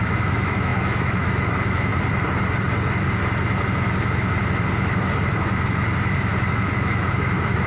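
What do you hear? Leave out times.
Truck engine idling steadily, a constant low hum with a steady high-pitched whine over it.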